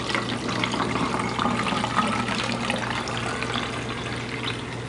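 Cold water poured from a pitcher into a plastic infuser water bottle packed with fruit, a steady stream filling the bottle, easing slightly toward the end.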